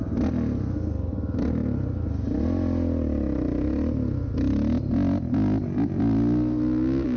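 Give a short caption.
Yamaha Raptor 700R ATV's single-cylinder four-stroke engine, heard from the rider's seat under way on a road.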